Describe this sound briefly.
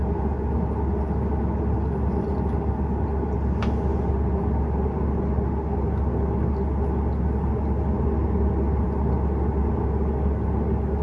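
A steady low rumble of background noise, unchanging throughout.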